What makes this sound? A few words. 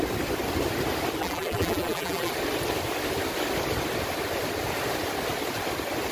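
rushing water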